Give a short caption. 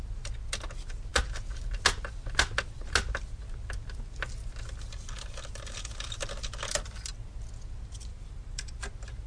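Screws being backed out of the metal stand bracket: repeated light metallic clicks and clinks of screws and tools, with stretches of fine rattling.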